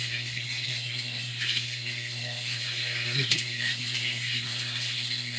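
Steady hiss over a low hum, with a brief faint squeak from a two-week-old German Shepherd puppy about three and a half seconds in.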